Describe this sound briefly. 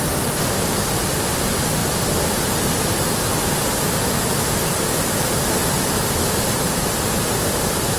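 The Tietê River in flood after heavy rains, its white water rushing over rocky rapids and falls as a steady, unbroken noise.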